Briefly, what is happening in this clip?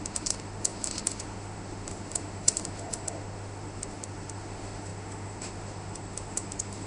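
Small plastic parts of a D-Arts Mega Man Zero action figure clicking and tapping as the arm and hand pieces are handled and pushed together: scattered light clicks.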